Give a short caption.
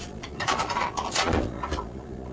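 Handling noise from a Ruger Mini-14 rifle with a bipod fitted: several separate clicks and knocks.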